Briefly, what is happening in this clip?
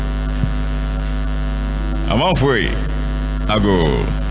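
Steady electrical mains hum with a stack of buzzing overtones, running under everything at a constant level.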